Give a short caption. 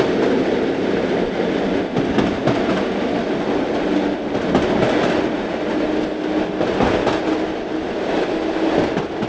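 Battery-operated toy steam locomotive running around a round plastic track: its small electric motor whirs steadily with a low hum that creeps slightly up in pitch, and the plastic wheels click and rattle over the track.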